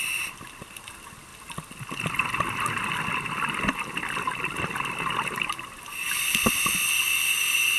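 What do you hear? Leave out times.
Scuba diver breathing through a regulator underwater.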